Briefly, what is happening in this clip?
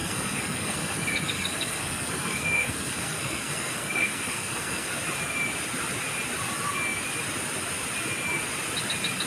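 Loud, steady chorus of insects droning.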